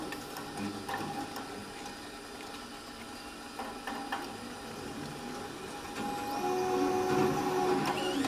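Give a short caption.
Raimondi tower crane's electric drive motors heard from the operator's cab, over a steady hum.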